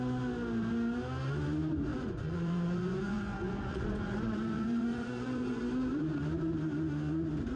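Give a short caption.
Competition car's engine heard from inside the cockpit, running hard under full acceleration from a standing start.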